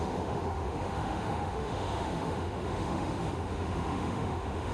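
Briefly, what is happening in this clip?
A Keio Line semi-express train passing through the station at speed on the through track without stopping.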